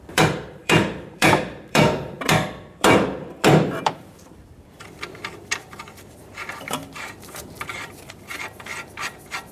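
Seven sharp metal strikes about half a second apart, each ringing briefly: the top strut-to-knuckle bolt being tapped through the strut bracket and steering knuckle. They are followed by light clicking and rattling of the nut and bolt being handled.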